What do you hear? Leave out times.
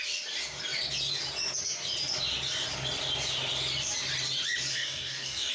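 Many small caged parrots, cockatiels and lovebirds, chirping and chattering all at once in a dense, unbroken high twittering, with sharper single calls here and there.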